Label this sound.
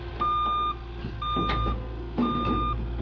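track loader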